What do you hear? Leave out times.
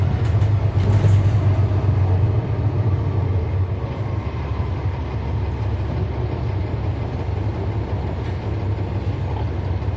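Cummins ISL9 diesel engine of a 2012 NABI 40-SFW transit bus, heard from inside the bus.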